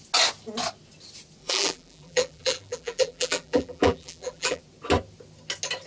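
Two sharp metal knocks, then a ratchet wrench clicking in quick strokes, about four clicks a second, working the bolts on a backhoe loader's gearbox casing.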